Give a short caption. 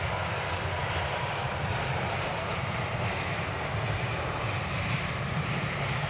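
Airbus A350's Rolls-Royce Trent XWB turbofans at take-off thrust during the take-off roll: a steady, loud jet roar with a deep rumble underneath.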